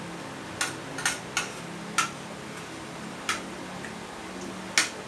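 Metal spoon clinking against ceramic dishes while eating: about seven sharp clicks at irregular intervals, one with a brief ring. A faint low hum lies underneath.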